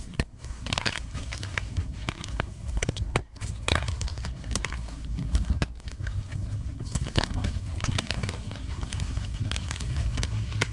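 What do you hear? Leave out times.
Blocks of gym chalk being crushed and crumbled: a dense, irregular run of crisp crackling crunches over a low steady rumble.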